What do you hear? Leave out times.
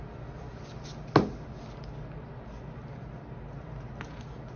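A low steady hum with two sharp snips of a hand tool at a gopher tortoise's back claws.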